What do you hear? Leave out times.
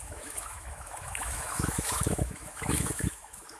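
Wind gusting on a phone's microphone in irregular low rumbles, over a faint wash of calm shallow seawater lapping at the shore.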